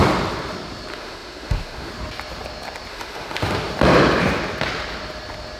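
Scattered thuds and slaps of two people sparring in MMA gloves on gym mats: feet, bodies and strikes landing, the loudest a little past three and a half seconds in.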